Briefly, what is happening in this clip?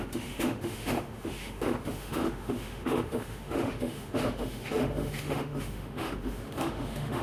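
Scissors snipping through a paper dress pattern.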